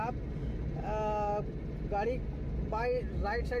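Steady engine and road rumble heard inside a moving car's cabin, with a short, level-pitched vehicle horn beep about a second in.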